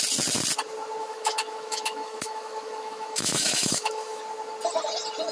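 MIG welder striking two short arcs, each a crackling burst of about half a second, about a second apart and again near the middle; these are tack welds fixing a steel rod to a built-up weld. A steady hum runs in between, with a single sharp click.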